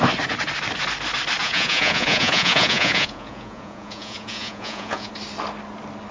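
Sandpaper rubbed back and forth by hand along a steel strut bar, fast rasping strokes, taking off its old layers of paint before repainting. About two and a half seconds in it cuts off suddenly, and short hisses of an aerosol spray-paint can follow, with a faint steady hum underneath.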